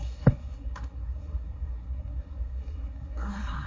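A deck of tarot cards is set down on a table: one sharp click about half a second in, then a lighter one a moment later. A short breathy sigh follows near the end.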